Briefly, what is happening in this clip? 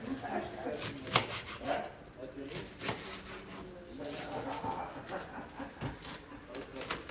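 Knife slicing leeks on a plastic cutting board.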